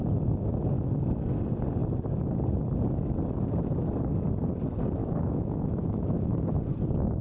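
Motorcycle running while ridden along a dirt track, its engine blended into a steady low rumble of wind buffeting the microphone.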